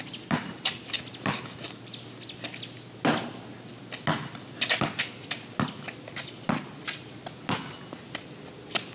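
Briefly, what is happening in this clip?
Basketball bouncing on an outdoor asphalt court.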